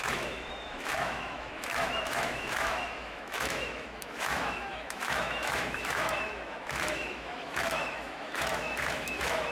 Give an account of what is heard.
11 septembre 2021 crits independencia 3
11, manifestation, independencia, septembre, crits, 3, 2021